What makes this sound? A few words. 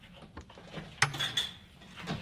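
door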